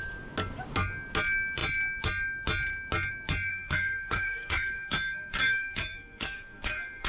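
A hammer striking the edge of a steel shovel blade laid on a rock, in an even rhythm of about two and a half blows a second. Each blow rings briefly with a clear metallic tone.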